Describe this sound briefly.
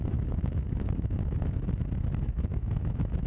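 Honda Varadero V-twin motorcycle cruising at a steady speed, with wind rushing over the bike-mounted microphone as a continuous low roar that covers the engine.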